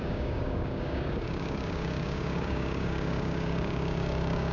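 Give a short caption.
Small gasoline engine of a portable water pump running steadily on the boat's deck.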